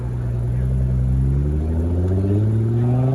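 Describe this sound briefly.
Nissan GT-R's twin-turbo V6 accelerating away.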